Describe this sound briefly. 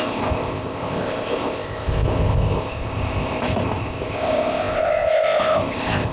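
Container freight train hauled by an electric locomotive passing close by.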